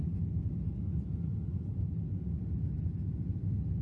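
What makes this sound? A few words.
airliner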